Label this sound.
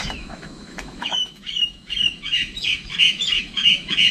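myna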